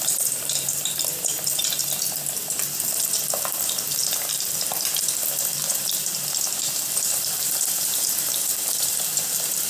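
A breaded egg finger deep-frying in hot oil in a kadai: a steady sizzle dotted with small crackling pops.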